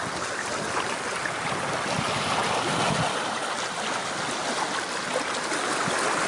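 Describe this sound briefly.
Small sea waves washing and lapping against shoreline boulders, with wind gusting on the microphone now and then.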